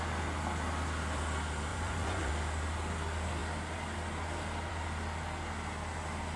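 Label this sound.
diesel locomotive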